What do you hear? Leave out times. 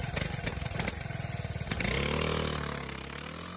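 A series of sharp, scattered taps and clicks.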